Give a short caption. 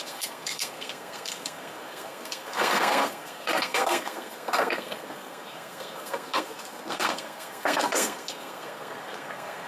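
Sharp clinks and knocks of steel pliers and tin cans being handled on a table.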